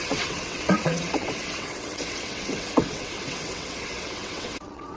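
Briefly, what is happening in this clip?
Pork and tofu sizzling loudly in an oiled wok, stirred with a wooden spatula that knocks and scrapes against the pan now and then.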